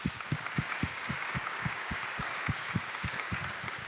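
Audience applauding steadily, with one person's hand claps close to the microphone standing out, about four a second.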